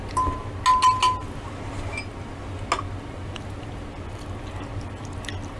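Metal spoon clinking against a glass baking dish of soup: a cluster of quick clinks with a brief ring about a second in, then one more tap near the middle.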